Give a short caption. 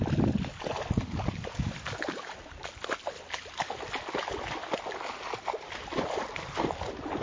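Dense, irregular rustling and crackling of tall reeds and grass brushing against someone pushing through them, with occasional low wind buffets on the microphone.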